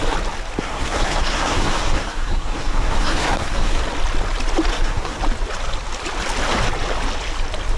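Choppy waves washing and splashing against shoreline rocks, a steady rushing with small irregular splashes. Wind rumbles on the microphone throughout.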